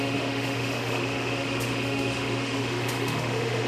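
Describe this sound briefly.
Steady low mechanical hum, like a ventilation or air-conditioning unit.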